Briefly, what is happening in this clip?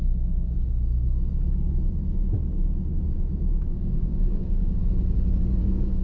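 A vehicle driving slowly, its engine running under a steady low rumble.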